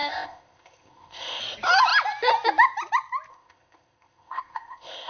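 Children laughing hard in several bursts, broken by a pause of about a second near the end.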